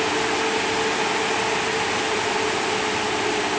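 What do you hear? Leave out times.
Heat recovery ventilator's two centrifugal fans running steadily, a rush of air with a steady hum. The unit keeps running after its controller is switched off: the run-on that cools its electric heater before shutdown.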